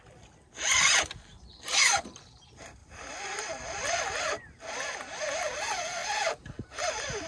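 Spinning reel at work on a hooked fish: two short zipping bursts about a second apart, followed by a softer, steady whirring run of the reel.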